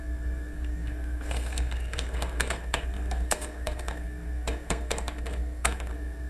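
Computer keyboard keystrokes: a run of quick typing from about one and a half seconds in until about six seconds in, over a steady low hum.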